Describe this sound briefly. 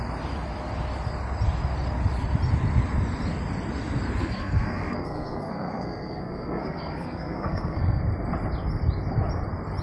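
Rural outdoor ambience: many small birds chirping in short falling notes over a faint, steady high trill.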